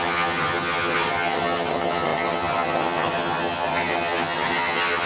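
Small handheld torch burning with a steady hiss, its flame played over wet acrylic pour paint to bring up cells in it.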